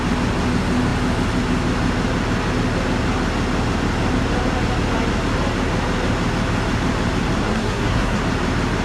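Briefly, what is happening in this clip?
MBTA city bus idling at the stop, a steady engine hum with a constant droning tone.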